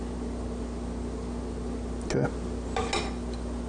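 A metal serving spoon clinking lightly against a ceramic bowl, two short clinks about three seconds in, over a steady low hum.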